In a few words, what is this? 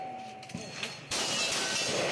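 gunshots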